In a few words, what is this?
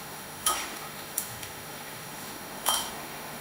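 glass bowl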